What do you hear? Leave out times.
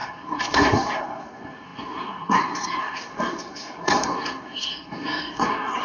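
Tennis rally.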